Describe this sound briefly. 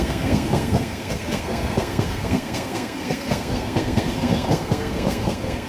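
Train running noise heard at the open doorway of an MMTS local electric train: a steady rumble with rapid clickety-clack of wheels over rail joints. A long-distance express train passes close by on the next track.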